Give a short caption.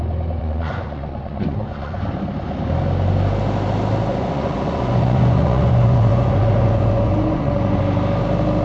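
JCB 3DX backhoe loader's diesel engine running and revving up and down under load as its front loader bucket works a pile of crushed stone.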